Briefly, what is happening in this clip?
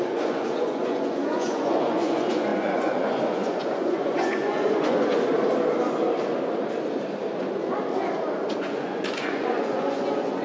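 Indistinct chatter of several people talking over one another, a steady murmur with no single voice standing out, in an underground hall cut into rock.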